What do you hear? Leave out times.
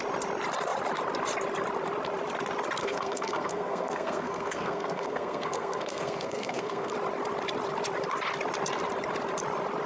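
Close-miked eating of chicken curry and rice by hand: wet chewing and mouth and lip smacks, with many irregular sharp clicks, over a steady faint hum.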